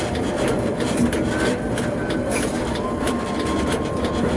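Tatra K2P tram running along the track, heard from the driver's cab: a steady rumble with light clicks. A thin steady whine comes in about three seconds in.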